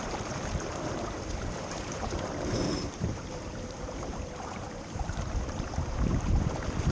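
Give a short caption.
Wind buffeting the microphone over water noise aboard a small boat.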